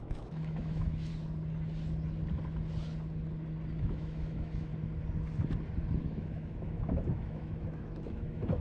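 Wind buffeting the microphone over a steady motor hum from the boat that starts about half a second in, with a few light knocks later on.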